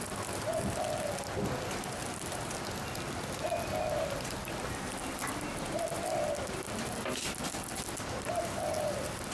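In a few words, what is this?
pigeon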